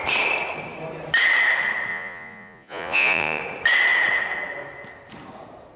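Metal baseball bat hitting pitched balls: each contact is a sharp crack followed by a high ringing ping that fades over about a second, several hits in a row, the strongest about a second and a half and about three and a half seconds in.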